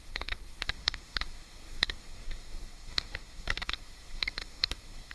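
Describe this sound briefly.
Hand scrubbing a wet, soapy steel wheel rim.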